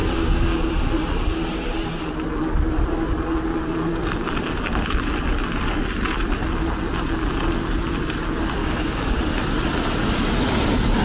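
City street traffic with a low rumble of wind and movement on the microphone. A steady hum fades out about two seconds in, and the noise swells again near the end.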